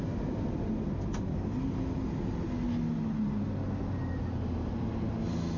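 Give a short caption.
BMW E36 328i's 2.8-litre straight-six heard from inside the cabin at full throttle, holding a steady high note with a heavy wash of road and wind noise.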